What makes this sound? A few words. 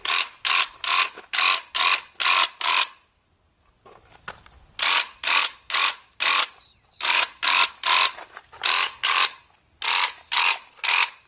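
paint sprayer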